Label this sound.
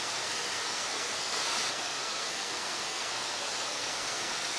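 rain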